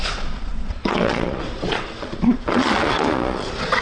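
Plastic side skirt of a Mercedes W220 S-Class being wrenched off the sill, scraping and clattering in two bursts, about a second in and again near three seconds, as its clips let go.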